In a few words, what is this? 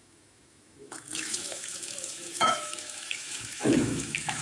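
water pouring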